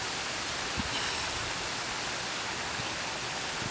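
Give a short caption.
Steady, even rushing of water from a small waterfall spilling over rocks into a pond.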